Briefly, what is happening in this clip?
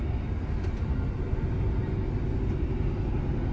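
Steady low rumble of a Scania semi-truck's engine and tyres heard from inside the cab as it descends a steep mountain grade, with a few faint ticks.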